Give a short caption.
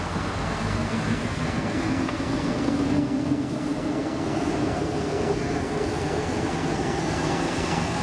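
Alstom NS-16 metro train pulling away and gathering speed: the traction motors' whine rises steadily in pitch over the rumble of wheels on rail, growing slightly louder.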